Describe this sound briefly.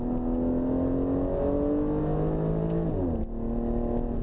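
Aston Martin Rapide's V12 engine heard from inside the cabin while driven hard on a track.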